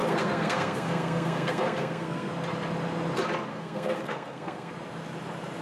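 Heavy hydraulic excavators running, their diesel engines making a steady low hum. Over the hum come irregular sharp cracks and crunches of wood and debris as the grapples tear apart a building.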